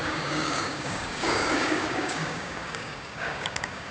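Two people wrestling on a foam mat: soft rustling and scuffing of cotton uniforms and bodies sliding against the mat, a little louder midway, with a few light taps near the end.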